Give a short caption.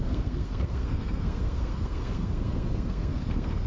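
Wind buffeting the action camera's microphone as a mountain bike runs fast down a descent, a steady loud rush with tyre and trail noise and a few sharp knocks from the bike over rough ground.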